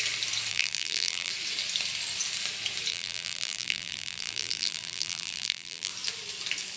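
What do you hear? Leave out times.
Hot oil sizzling and crackling in a steel wok as chopped pieces fry.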